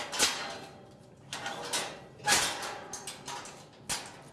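Stainless steel cage door's padlock and latch being worked by hand: several sharp metallic clanks and rattles, each ringing briefly.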